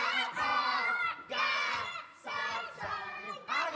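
A group of children shouting and cheering together in several bursts.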